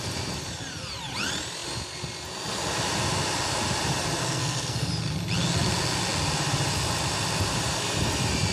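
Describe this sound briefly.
Handheld electric drill running steadily as its bit bores into a motorcycle battery's lead terminal.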